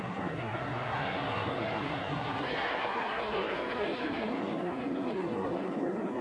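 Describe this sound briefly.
Jet noise from the British Aerospace EAP's twin RB199 afterburning turbofans on a takeoff run with afterburner lit.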